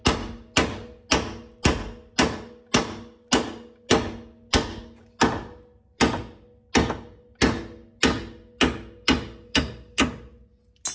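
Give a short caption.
Hammer blows on a front wheel stud of a 2000 Mustang GT hub, driving the old stud out of the hub flange.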